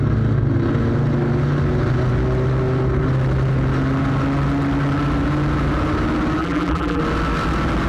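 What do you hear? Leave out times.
Front-wheel-drive sport compact race car's engine running hard at racing speed, picked up by a camera on its hood.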